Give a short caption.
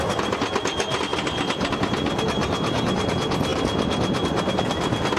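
Wooden roller coaster train climbing the chain lift hill: rapid, steady clacking of the lift chain and anti-rollback dogs, with a thin steady high whine.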